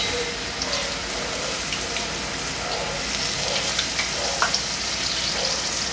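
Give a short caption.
Hot canola oil sizzling steadily around the garlic, onion and thyme used to flavour it, as they are scooped out with a slotted spoon, with a few light clicks along the way.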